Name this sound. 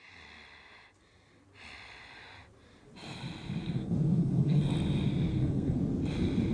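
breathing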